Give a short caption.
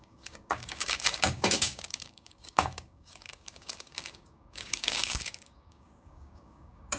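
A utensil stirring or whisking milk and melting chocolate in a metal saucepan, scraping the pan in quick repeated strokes.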